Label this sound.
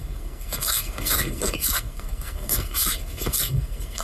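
trading cards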